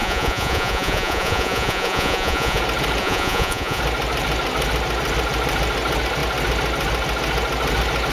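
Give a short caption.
Panhard Dyna Z's air-cooled flat-twin engine idling steadily, fitted with a Colortune see-through spark plug so that the carburettor mixture can be set by the colour of the combustion flame.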